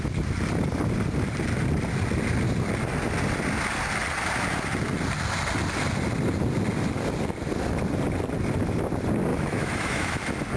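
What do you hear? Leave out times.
Wind rushing over the microphone of a skier going downhill, mixed with the steady hiss of skis sliding over snow.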